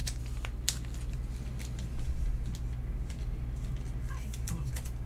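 A trading card being handled and slid into a thin plastic penny sleeve: soft plastic rustling and a few small sharp clicks, over a steady low hum.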